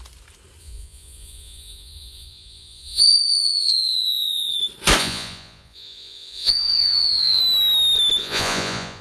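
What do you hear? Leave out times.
Whistling King Thunder firecracker going off.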